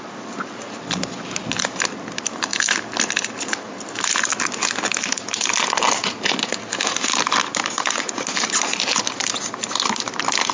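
A Cadbury Dairy Milk chocolate bar's plastic wrapper being torn open and peeled off by hand: a run of crinkling, tearing crackles that starts about a second in, is densest in the middle, and stops shortly before the end.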